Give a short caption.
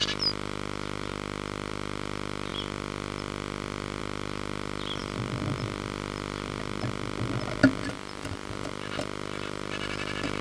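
Steady electrical hum from the nest-box camera's audio.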